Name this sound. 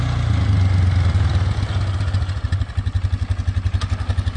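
ATV engine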